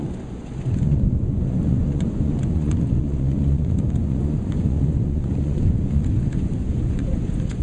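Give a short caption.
Heavy rain pouring down through a thunderstorm.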